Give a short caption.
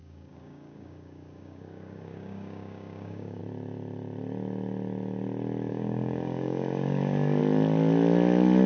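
A JBL Control CM42's 4-inch woofer, unmounted in free air, playing a slow low sine sweep for an excursion test. The tone rises gradually in pitch and grows steadily louder, with a buzzy edge from strong overtones.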